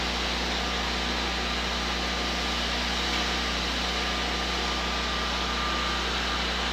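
Walk-behind concrete floor grinder running steadily, its diamond heads grinding a paint-chip epoxy coating off concrete, with its dust extractor drawing through the hose.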